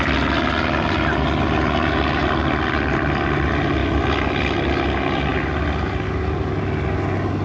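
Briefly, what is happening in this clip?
Piston engine and propeller of a small aerobatic plane flying a display pass, a continuous drone.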